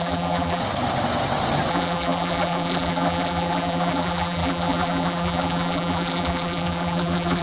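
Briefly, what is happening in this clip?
John Deere 5050D tractor's diesel engine running steadily as it drives a front-mounted paddy reaper, its cutters and toothed conveyor working through standing rice.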